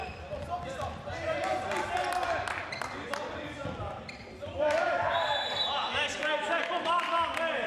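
Futsal being played in a large sports hall: the ball knocks off feet and the wooden floor again and again, with players calling out over it, all echoing in the hall. It gets louder about four and a half seconds in.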